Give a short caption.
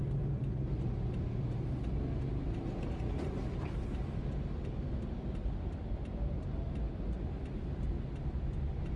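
A car driving on a wet road: a steady engine and road rumble with tyre hiss from the wet asphalt.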